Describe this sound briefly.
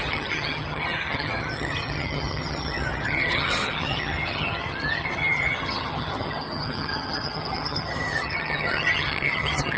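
Birds chirping and calling in short twittering phrases all through, with three sharp clicks spread across it from a pocket lighter being struck to light small candles.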